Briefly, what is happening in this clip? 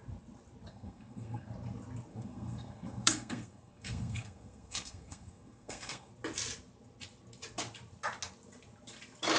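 Lineman's pliers working copper wire ends at a junction box: faint handling rustle broken by scattered sharp metal clicks as the wires are gripped and twisted together for a splice.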